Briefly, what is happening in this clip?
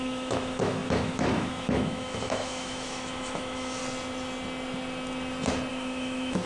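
Curved plywood pieces clicking and knocking against each other and the plywood tabletop as they are handled and fitted together by hand.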